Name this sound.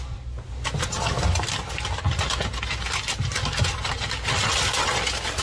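aluminium foil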